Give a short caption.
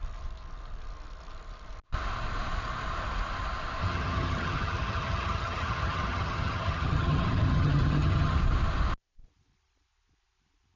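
Wind buffeting a bike-mounted camera's microphone, with tyre noise on tarmac, as a road bike rides along. The noise comes in several short clips joined by abrupt cuts.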